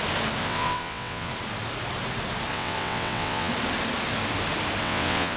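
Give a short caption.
Heavy rain falling steadily, a dense hiss. The loudness steps suddenly up or down a few times.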